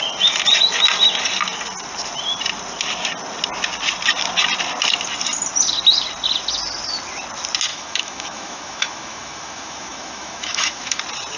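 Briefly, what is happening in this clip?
Small birds chirping on and off, with scattered sharp clicks and rattles from plastic wiring connectors and cables being handled and pulled inside a motorcycle headlight shell.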